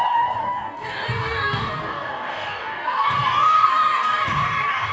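Spectators in a sports hall shouting and chanting in high, drawn-out voices, with low thumps every second or so.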